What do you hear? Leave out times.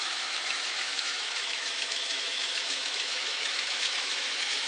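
A model freight train of hopper wagons rolling along the layout's track.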